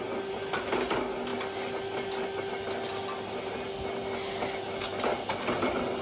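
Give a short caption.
Hydraulic forging press running with a steady hum, with metal clanks and knocks as hot steel pieces are struck in the die and handled with tongs; the louder knocks come in clusters several times.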